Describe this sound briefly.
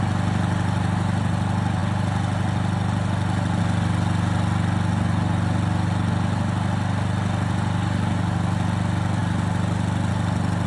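Diesel engine of a tracked spider access platform running steadily at constant speed, powering the hydraulics as the boom is raised.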